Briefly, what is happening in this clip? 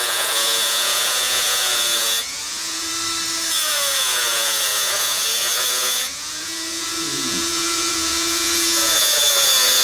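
Dremel rotary tool with a small cut-off disc scoring a line along the belly of a wooden lure: a steady motor whine over the hiss of the disc cutting wood.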